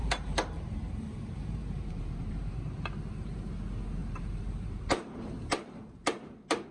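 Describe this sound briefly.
Hand hammer striking the steel chassis frame of a Tata 2518 truck, sharp metallic blows that ring briefly.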